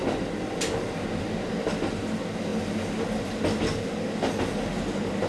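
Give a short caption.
KiHa 40 series diesel railcar under way, heard from inside: its diesel engine drones steadily. Sharp clacks of the wheels over rail joints come now and then.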